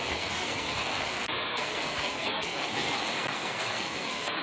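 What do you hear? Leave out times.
Steady rushing of fast-flowing stream water running through a narrow channel.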